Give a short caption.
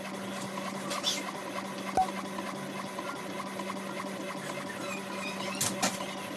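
A faint, steady machine hum.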